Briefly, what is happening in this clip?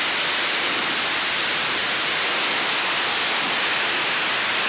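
Freefall wind rushing over the camera's microphone during a skydive: a loud, steady rush of air.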